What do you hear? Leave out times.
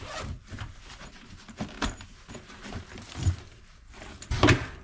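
Fabric rolling suitcase being handled: it is laid down flat, unzipped and opened, with rustling, zipper and fabric noise, and scattered knocks.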